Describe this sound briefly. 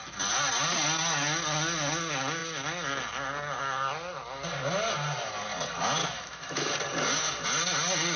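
Motocross bike engine revving hard, its pitch rising and falling quickly with throttle and gear changes.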